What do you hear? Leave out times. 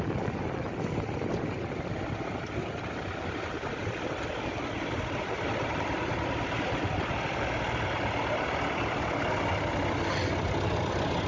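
Heavy tractor diesel engines running steadily at low revs, as in a slow-moving tractor convoy.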